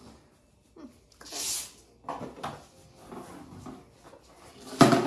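Recyclables being handled and put into a large bag: light knocks and a brief rustle, then a loud clatter about four and a half seconds in.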